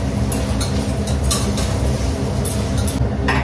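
A metal spoon clinking and scraping against a stainless-steel pot while onions are stirred on a gas stove, several light clinks scattered through, over a steady low hum.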